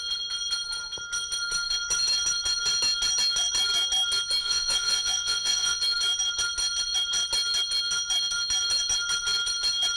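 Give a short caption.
Temple bell rung rapidly and without pause.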